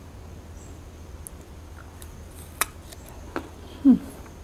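Eating sounds of a person chewing ripe phi phuan (nom khwai) fruit dipped in chili sauce: a few sharp mouth clicks and smacks, with a short 'mm' that falls in pitch about three and a half seconds in, the loudest sound here.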